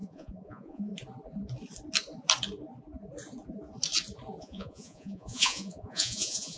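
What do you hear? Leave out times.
Cardboard box and plastic packaging being handled and unpacked: scattered rustles, crinkles and light knocks, over a faint steady hum.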